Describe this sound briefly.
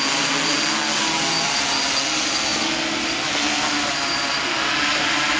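Small quadcopters' electric motors and propellers whirring steadily, a dense hiss with a buzzing hum whose pitch wavers as the throttle changes.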